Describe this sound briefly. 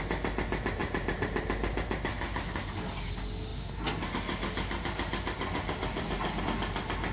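Diesel engine of a CAT M315D2 wheeled excavator running steadily as it works, with a rapid even beat.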